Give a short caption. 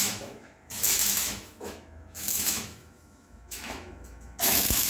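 Electric arc welding on a steel-framed washing-machine drum fire pit.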